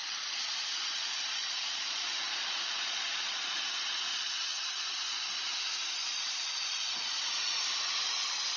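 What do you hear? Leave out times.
Steam locomotive letting off steam.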